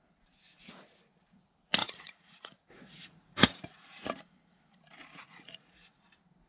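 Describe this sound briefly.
Hatchet splitting firewood into kindling: about six sharp cracks of the blade biting into the wood, irregularly spaced, with small knocks of wood between them.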